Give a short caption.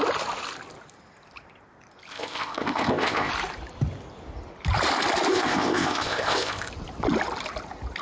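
Water splashing in several irregular bursts.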